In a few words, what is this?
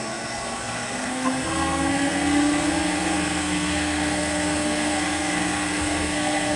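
wood lathe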